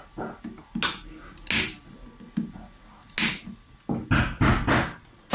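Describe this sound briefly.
A string of short, sharp snaps and clicks as insulated pliers cut through the wires of a ceiling spotlight's driver box, with handling of the box and wires.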